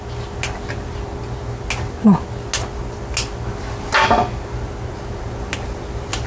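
Crisp snaps of fern shoots being broken by hand, about one a second at an uneven pace.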